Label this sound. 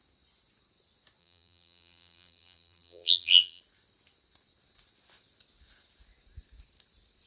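bird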